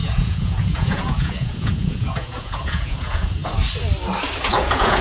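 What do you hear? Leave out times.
Scattered knocks and creaks from an IBC tote's steel cage as it is tipped and lowered down a trailer ramp by hand, with a man's strained grunts, over a steady wind rumble on the microphone.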